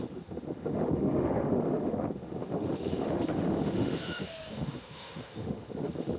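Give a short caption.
Walkera Furious 215 racing quadcopter's brushless motors and three-blade propellers whining as it lifts off and flies, the pitch rising and falling with the throttle, over stretches of loud rushing noise.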